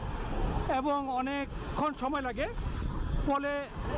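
A man speaking Bengali in three short phrases, with a steady low rushing noise filling the pauses between them.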